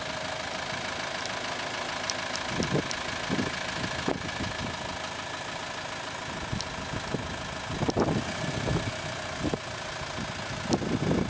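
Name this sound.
tractor engine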